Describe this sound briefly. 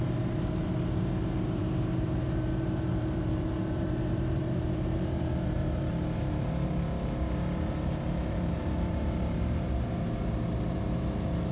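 Euclid TC-12 crawler bulldozer's twin two-stroke GM Detroit Diesel engines running under load as it pushes dirt.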